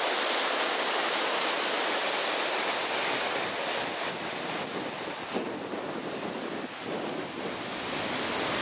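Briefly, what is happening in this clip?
The Chaudière River falls, running through their winter ice: a steady rush of falling water.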